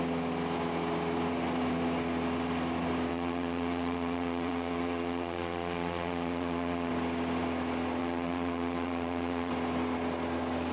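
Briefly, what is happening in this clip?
Piper Cherokee Warrior II's four-cylinder Lycoming engine and propeller running steadily in the climb after take-off, heard inside the cabin as an even drone with a rushing airflow noise.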